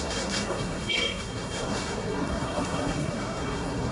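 A short vehicle horn toot about a second in, over street chatter and traffic noise.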